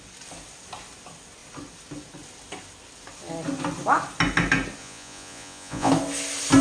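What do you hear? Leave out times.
Pasta and vegetables being stirred in a steel frying pan, sizzling faintly over the gas flame.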